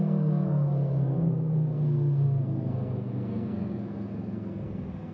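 Federal Signal Thunderbolt 1000T 4/5-port rotating siren winding down after its full-alert signal, its pitch falling steadily and its sound fading in the latter half.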